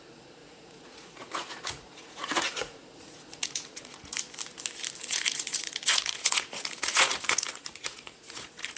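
Plastic wrapper of a trading-card pack being torn open and crumpled: a run of irregular crinkles that is busiest and loudest in the middle, then dies away near the end.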